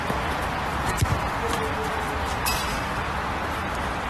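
A football struck once: a single sharp thud, with a smaller knock just after it, about a second in.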